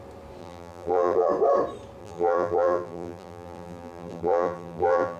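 Dogs barking in short bouts of a few barks each, with brief pauses between the bouts.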